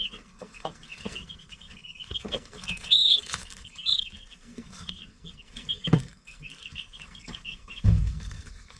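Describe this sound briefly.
A flock of baby chicks peeping: many short, high chirps overlapping without a break. Now and then there is a soft low thump.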